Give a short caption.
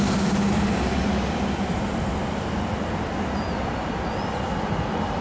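Jet engines of an Airbus A320-family airliner landing and rolling out along the runway: a steady rushing sound that swells to its loudest.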